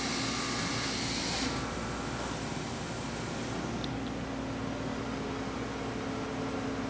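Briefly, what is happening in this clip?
Steady hum of running machine-shop equipment with a steady low tone.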